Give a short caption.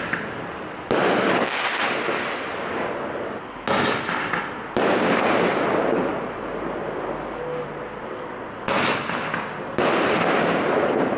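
Standard Fireworks Magic Stars Roman candle firing shot after shot.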